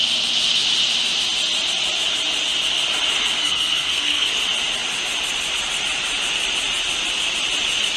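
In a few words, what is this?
insects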